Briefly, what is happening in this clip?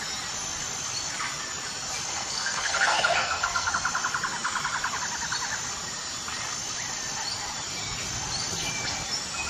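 Outdoor nature ambience: a steady high-pitched insect chirring runs underneath, while birds give repeated short trilled calls.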